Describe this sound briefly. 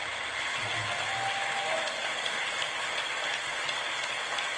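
Steady, dense crackling noise, even in level throughout.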